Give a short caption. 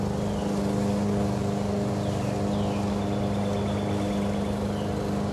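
Small petrol engines of lawn mowers and string trimmers running steadily at an even pitch.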